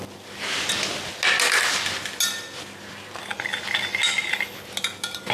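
A metal spoon stirring a thick sauce in a glass measuring jug, clinking against the glass at irregular moments.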